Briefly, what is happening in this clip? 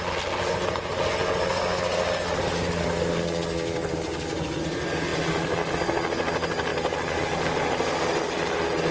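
Light helicopter flying low overhead, its rotor and engine noise sliding up and down in pitch as it passes back and forth.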